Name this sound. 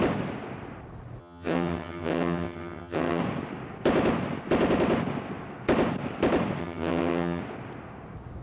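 bangs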